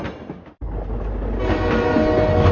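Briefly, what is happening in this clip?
Train running on track with a rapid, steady clickety-clack of wheels over rail joints.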